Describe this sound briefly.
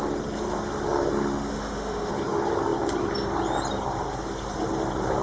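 Steady engine drone made of several low tones that shift slowly in pitch.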